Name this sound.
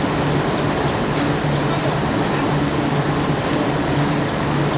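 train horn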